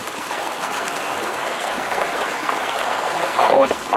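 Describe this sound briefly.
Flowing river water making a steady rush.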